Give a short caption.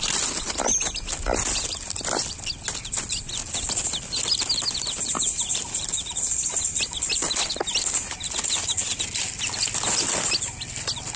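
Domestic chicks peeping continually in short high chirps while a mother hen and the chicks peck at food and rustle in dry leaves, giving frequent sharp taps.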